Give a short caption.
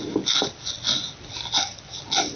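A frozen pink bath sponge being bitten and chewed close to the microphone.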